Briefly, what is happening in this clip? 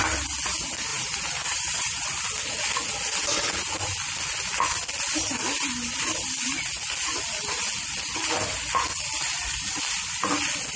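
Puffed-rice upma frying with a steady sizzle in a non-stick pan as it is stirred with a spatula. Scattered short scrapes and taps of the spatula against the pan come through.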